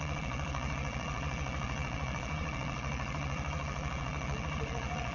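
Engine of a DH150 portable water well drilling rig running steadily, with a fast, even beat.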